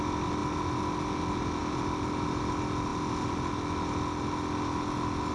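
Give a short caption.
Motorcycle engine running at a steady cruise, its note holding level with no gear changes, over a constant rush of wind and road noise.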